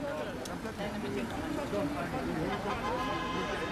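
Voices talking over city traffic passing on a busy road, with a short, steady high tone held for under a second about three seconds in.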